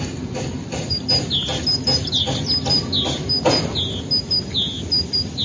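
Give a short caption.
A small songbird singing runs of short high chirps that drop in pitch, in three bursts, while cats eat wet food from plastic bowls with soft chewing clicks.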